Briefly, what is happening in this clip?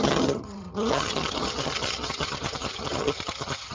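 Drag-racing car engine at full throttle, revs climbing hard.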